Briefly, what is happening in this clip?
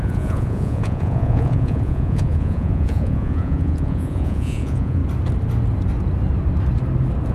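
Steady low engine rumble, with frequent light metallic clicks and taps from hand tools working at a rear drum-brake hub's axle nut.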